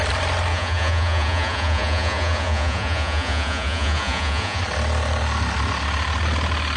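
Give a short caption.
Reciprocating saw with a DeWalt blade running steadily as it cuts through the metal top of a microwave oven magnetron clamped in a vise.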